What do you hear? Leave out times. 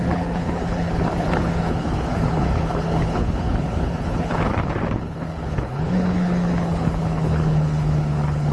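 Motorcycle engine running under way at cruising speed, its note rising and falling gently with the throttle, with wind rushing over the microphone.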